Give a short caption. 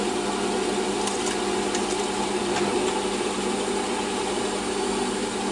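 Metal lathe running and turning a metal part, the tool cutting steadily over a constant motor and gear hum.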